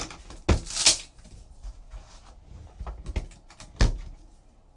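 Unboxing a sealed Panini National Treasures card box: handling scrapes and a series of sharp knocks as the box is handled and its rigid lid is lifted off. The loudest knocks come just under a second in and again about four seconds in.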